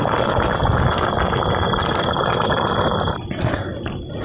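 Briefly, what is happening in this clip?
Chicken and onions sizzling and crackling in a cooking pan over a fire as they are mixed.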